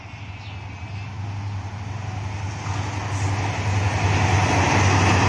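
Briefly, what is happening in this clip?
A Bangladesh Railway Class 2900 meter-gauge diesel locomotive and its passenger coaches pass by at speed.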